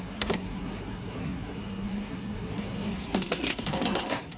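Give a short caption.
Metal clamp parts and clips of heating-element terminals clinking as they are handled.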